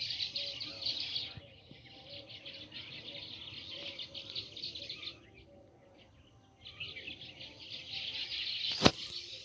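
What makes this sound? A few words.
birds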